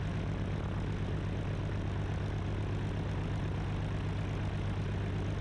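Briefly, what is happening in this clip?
Fairchild PT-26 trainer's piston engine idling steadily on the ground with its propeller turning, a loud, even low drone.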